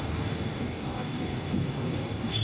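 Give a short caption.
City street traffic.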